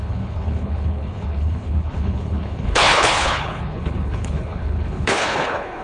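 Gunshots echoing in an indoor shooting range: two shots in quick succession about two and a half seconds in, with a ringing tail, then a single shot near the end. A low steady hum runs underneath.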